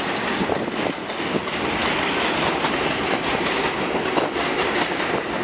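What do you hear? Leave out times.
New York City Subway R188 train pulling into an elevated station: a continuous rumble of wheels on rail with rapid clacking over the joints.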